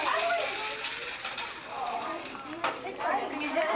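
Children's voices and chatter, with scattered exclamations, and one sharp click a little before three seconds in.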